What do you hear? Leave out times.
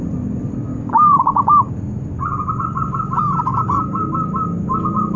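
Zebra doves (perkutut) cooing in short bursts of rapid, rolling notes.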